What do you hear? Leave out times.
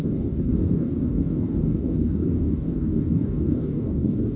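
Cabin noise of a Boeing 737-700 climbing out after takeoff: its CFM56-7B jet engines at climb power, heard through the fuselage as a loud, steady, deep rumble.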